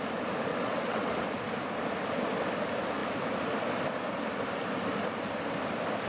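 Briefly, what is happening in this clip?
Loud, steady rush of a fast mountain stream pouring over rocks and small cascades.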